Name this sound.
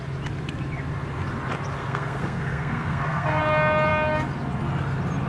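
train horn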